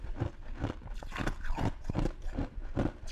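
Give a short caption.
Packed powdery ice being bitten and chewed close to a clip-on microphone.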